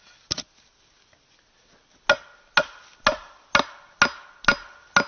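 Wooden boards struck with a hand tool to drive a snug wooden dowel into the joint: a quick double tap, then from about two seconds in a steady run of sharp knocks about two a second, seven in all, each with a short ring from the boards.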